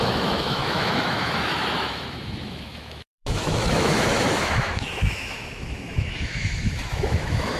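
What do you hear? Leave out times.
Small Black Sea waves breaking and washing up a pebble beach.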